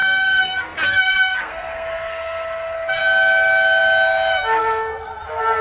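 Multi-tone horn of GM-rebuilt CFR diesel locomotive 65-1013-5, played as a 'horn show': a run of loud held chords that switch pitch every second or so. A lower note with a rushing hiss of air comes in the middle.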